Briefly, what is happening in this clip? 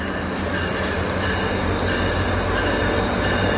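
A diesel-hauled commuter train with bi-level coaches approaches and grows steadily louder.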